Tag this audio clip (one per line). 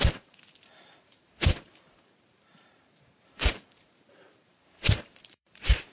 Hard
Slash
Fight
Fighting
Leg
Whoosh
Move
Hit
Fly-by
Punch
Attack
Swing